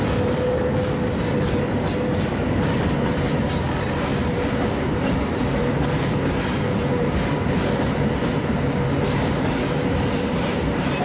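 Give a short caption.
Freight train wagons rolling past at steady speed: a continuous rail rumble with wheels clicking over rail joints and a steady thin tone running under it.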